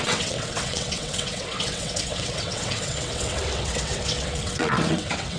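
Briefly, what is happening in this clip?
Tap water running steadily into a sink as dishes are washed by hand, with a few sharp clinks and knocks of plates being handled.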